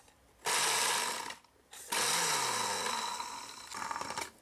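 Countertop blender run in short pulses, grinding dry María biscuits into crumbs: twice loudly, for about a second and then about two seconds, and once more weakly near the end. The motor's pitch rises and falls within each run.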